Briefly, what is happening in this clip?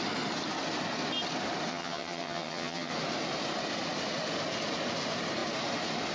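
Tracked combine harvester working through ripe paddy. Its turbocharged Kirloskar 4R1040 diesel engine runs steadily under load, mixed with a dense mechanical rattle from the machine at work.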